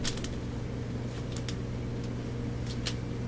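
Steady low electrical hum, with a few faint clicks and crinkles from fingers pressing modeling clay on a plastic sheet.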